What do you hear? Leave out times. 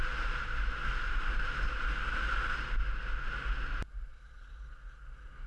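Small drone's propellers buzzing steadily, with wind rumbling on the microphone.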